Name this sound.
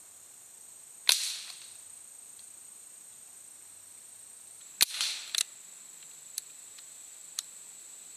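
pellet rifle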